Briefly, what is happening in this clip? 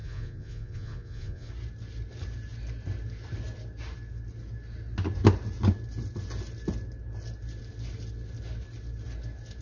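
Kitchen dishes and utensils clinking and clattering.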